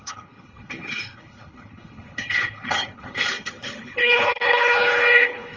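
Locomotive horn of an approaching train sounding one steady blast of about a second and a half, beginning about three and a half seconds in. Before it there are scattered short knocks over a low rumble.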